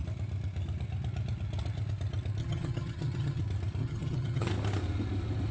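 1978 Harley-Davidson Shovelhead V-twin, fitted with an S&S Super E carburettor, running steadily with an even pulsing beat, with a short sharp noisy burst about four and a half seconds in.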